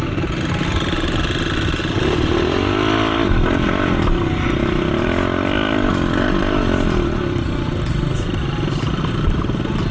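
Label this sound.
engine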